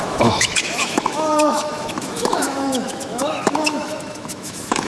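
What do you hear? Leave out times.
Tennis rally on a hard court: a steady run of racquet strikes and ball bounces.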